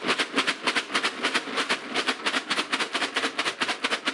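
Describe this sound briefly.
A plastic jug holding the knife blade in an abrasive slurry, shaken hard by hand.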